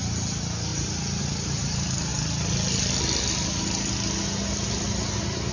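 A steady low mechanical hum, like an engine idling, under a high hiss that swells about two and a half seconds in and fades again.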